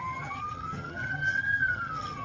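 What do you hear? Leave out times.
Vehicle siren in a slow wail.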